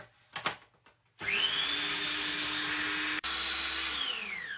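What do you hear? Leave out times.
Food processor pulsing butter and self-raising flour into crumbs.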